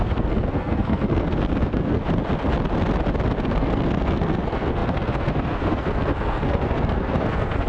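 Wind buffeting a camera mounted on the outside of a moving Chevrolet S10 pickup: a loud, steady rush of wind noise with the truck's road noise underneath.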